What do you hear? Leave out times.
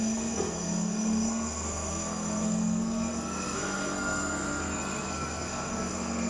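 Steady motor hum with wavering low tones, over water churning in a test tank around a submerged electric butterfly valve.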